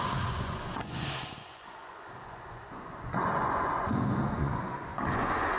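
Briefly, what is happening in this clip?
Racquetball rally: repeated sharp smacks of racquet on ball and ball off the walls, each ringing out in the enclosed court.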